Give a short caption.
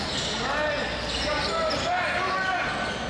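Live sound of a basketball game in a large echoing gym: a steady hubbub of players' and spectators' voices with the ball bouncing on the hardwood and a few short high squeaks.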